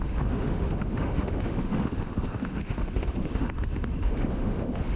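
Mountain bike descending a rough dirt trail: tyres rumbling over the ground, with frequent small knocks and rattles from the bike, and wind buffeting the camera's microphone.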